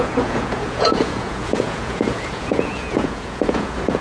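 A person's footsteps on a wooden floor, a run of separate sharp steps about two a second, starting about a second in.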